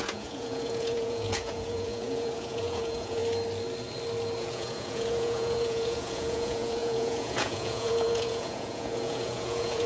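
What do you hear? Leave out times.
Bagless upright vacuum cleaner running steadily over carpet, with its motor humming.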